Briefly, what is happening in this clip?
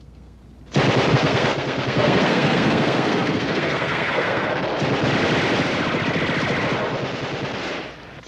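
Sustained machine-gun and small-arms fire, a heavy exchange of shots.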